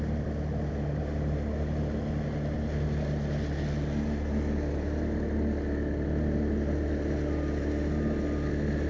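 Tiller-steered outboard motor running steadily at speed, driving a small flat-bottomed fishing boat, with water rushing along the hull.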